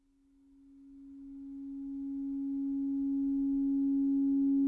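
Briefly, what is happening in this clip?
EBow drone sustaining grand piano strings.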